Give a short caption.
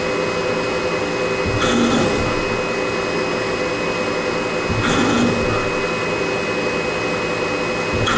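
CNC lathe running a threading cycle on a 304 stainless steel part: a steady spindle and machine hum.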